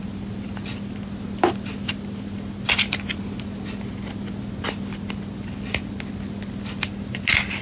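Small flathead screwdriver prying at the seam of a Fiat 500 plastic key fob shell, giving a few scattered sharp plastic clicks and snaps as the casing is worked open. The loudest is a double click near the end.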